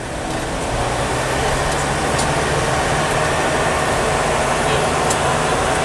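Steady engine and road noise of a minibus on the move, heard from inside the cabin, with a low, even hum.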